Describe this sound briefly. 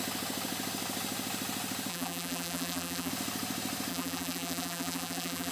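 Sawmill saw ripping a long mahogany beam: the blade cutting steadily through the wood over the machine's running hum.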